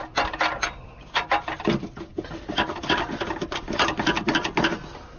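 Hand ratchet wrench clicking in quick runs as a fastener that has just been broken loose is turned off, with a faint steady hum underneath.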